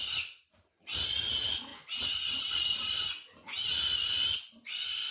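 Piglet squealing in distress while being grabbed and handled: five loud, high-pitched squeals of about a second each, with short breaks between.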